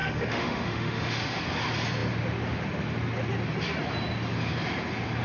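A Toyota SUV's engine runs at low speed with a steady low hum as it crawls along an off-road demonstration course. Voices are heard over it, briefly clear at the start.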